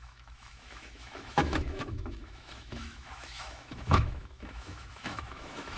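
Ski gear and a pack being loaded into a car's rear cargo area: a few thuds and clunks, the loudest about three and a half seconds in, over a low steady hum.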